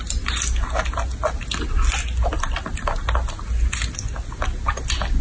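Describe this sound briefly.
Baby macaque chewing and biting into ripe strawberries close to the microphone: a run of irregular wet smacking and clicking mouth sounds.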